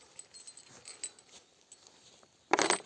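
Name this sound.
CO2 cartridges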